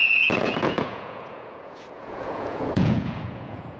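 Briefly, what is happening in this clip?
Homemade fireworks rockets going off.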